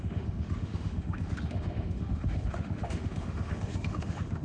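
Canal water sloshing and trickling, with small splashes and drips, over a low, unsteady rumble.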